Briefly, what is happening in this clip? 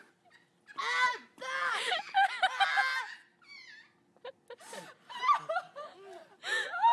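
A group of young people laughing in bursts.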